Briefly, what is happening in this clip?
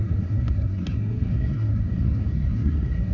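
Jet airliner cabin noise heard from a window seat: the engines running with a steady high whine over a continuous low rumble as the plane taxis on the ground.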